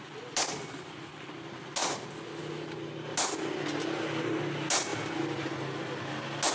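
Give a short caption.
A motor-driven power hammer pounds red-hot steel.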